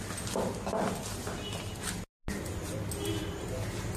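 A hand kneading and squishing mashed boiled potatoes with butter in a glass bowl, giving a soft, low, wet handling sound. Two sharp knocks come about half a second and a second in, and the sound drops out completely for a moment just after two seconds.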